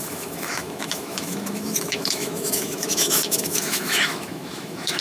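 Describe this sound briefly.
Scattered light clicks, taps and scrapes of small objects being handled.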